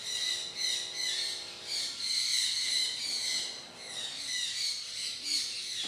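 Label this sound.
bird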